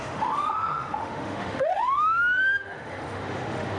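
Fire engine siren whooping as the truck passes: two short rising chirps, then a longer whoop that climbs in pitch about two seconds in and cuts off sharply.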